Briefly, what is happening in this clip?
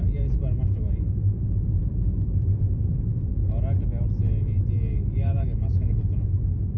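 Steady low rumble of a car driving, heard from inside the cabin, with voices talking on and off.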